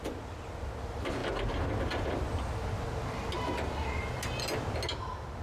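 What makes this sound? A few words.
hand tools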